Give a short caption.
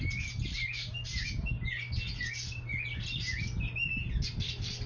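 Cockatiel singing: phrases of quick, short whistled notes that bend up and down, broken by brief pauses, over a steady low hum.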